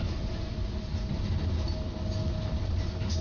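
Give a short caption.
Hakone Tozan Railway electric train running on mountain track, heard from inside the driver's cab.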